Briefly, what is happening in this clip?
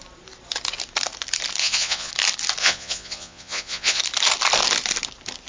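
Plastic foil wrapper of a Contenders basketball card pack being torn open and crinkled by hand.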